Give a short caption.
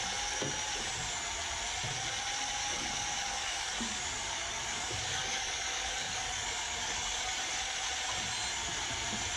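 Fishing reel winding in line with a hooked fish on, a steady mechanical whine whose pitch slowly wavers, with light knocks underneath.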